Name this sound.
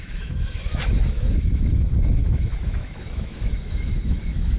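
wind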